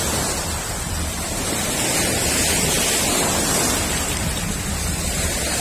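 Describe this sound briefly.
Sea waves washing onto a rocky, pebbly shore.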